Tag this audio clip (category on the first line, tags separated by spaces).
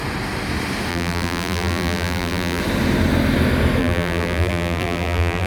Sound effects > Vehicles
bus engine